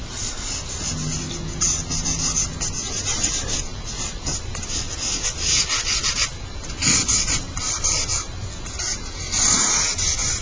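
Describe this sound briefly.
Charcoal scratching across drawing paper in quick, repeated shading strokes.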